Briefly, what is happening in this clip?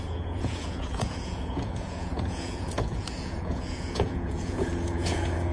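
Footsteps on a wooden boardwalk: light knocks at a walking pace, over a steady low rumble.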